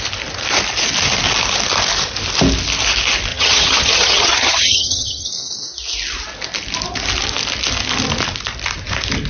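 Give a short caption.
Clear plastic bag and bubble wrap crinkling and crackling as they are cut open and pulled off a round plastic container.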